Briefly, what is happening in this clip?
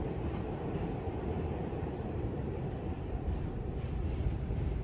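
New York City subway A train heard from inside a moving car: a steady loud rumble of the wheels on the track, with a few sharp clacks scattered through it.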